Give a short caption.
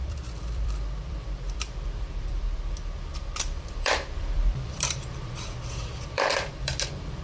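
Small handling sounds of pen restoration: a steel pick scraping the hardened remains of an old rubber ink sac out of a hard rubber fountain pen barrel, with scattered sharp clicks of pieces and tools against the pen and a plastic dish.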